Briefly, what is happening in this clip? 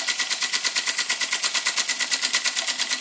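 Weeden No. 14 toy steam engine running steadily under steam, with a fast, even beat of exhaust puffs and light mechanical clatter and a thin steady high tone underneath. The run is very smooth.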